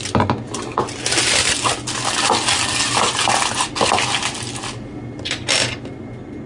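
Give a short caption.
Aluminium foil being crumpled by hand and pressed into a plastic bowl: a long run of crinkling with many sharp crackles.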